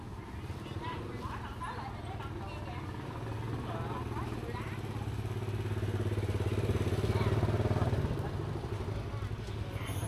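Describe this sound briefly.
Motor scooters running through a narrow, busy market alley.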